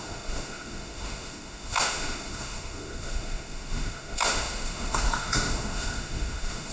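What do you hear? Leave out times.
Computer mouse clicking.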